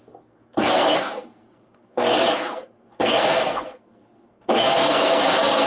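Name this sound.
food processor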